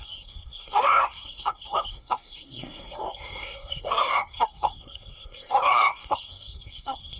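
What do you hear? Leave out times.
Many chicks peeping continuously.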